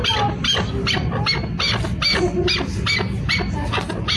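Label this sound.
chukar partridge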